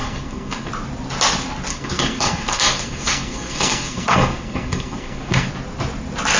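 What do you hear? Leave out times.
Upper Deck Trilogy hockey card box and its foil card pack being opened by hand.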